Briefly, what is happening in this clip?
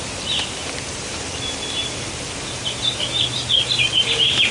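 Songbirds chirping in quick twittering spells.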